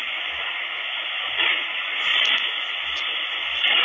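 Steady hiss from a DSP SDR receiver in upper-sideband mode being tuned across the 11-metre CB band, with a few brief louder bursts about one and a half, two and a half and four seconds in as the tuning passes signals.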